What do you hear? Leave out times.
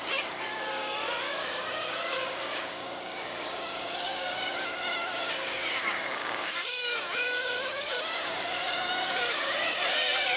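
Several nitro-powered RC sedans' small two-stroke glow engines buzzing at high revs, overlapping, their pitch rising and falling again and again as the cars accelerate and brake around the circuit.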